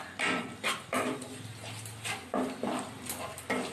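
A wooden spatula stirring and scraping a thick spice paste in a non-stick pan, knocking sharply against the pan about six times.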